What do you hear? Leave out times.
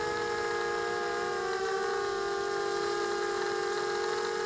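Quadcopter's electric motors and propellers whining steadily in flight, heard from the camera on the quad itself. The pitch wavers with throttle and dips briefly several times.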